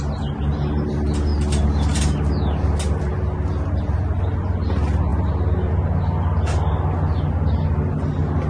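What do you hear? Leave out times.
Birds chirping now and then, short high calls scattered through, over a steady low hum.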